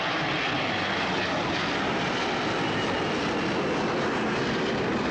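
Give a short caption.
Twin jet engines of an Airbus A321 airliner at takeoff power as it rotates and climbs out.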